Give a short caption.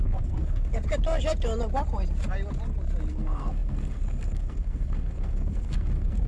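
Loud, steady low rumble of a car driving, heard from inside the cabin as road and engine noise, with brief muffled voices now and then.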